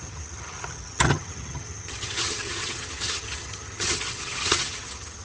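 A single sharp crack about a second in, then footsteps crunching irregularly through dry fallen leaves. A steady high insect buzz sits underneath at first.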